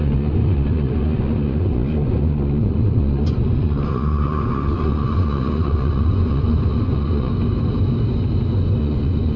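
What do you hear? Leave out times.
ZCUP-30 diesel-electric locomotive under way, with a steady, loud mix of engine and track noise.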